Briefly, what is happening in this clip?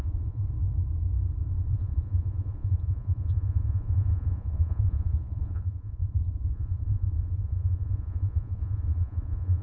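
Steady low rumble of road and engine noise inside a car's cabin, driving at highway speed.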